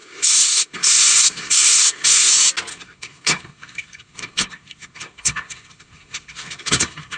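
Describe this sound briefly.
MIG welder welding steel tube.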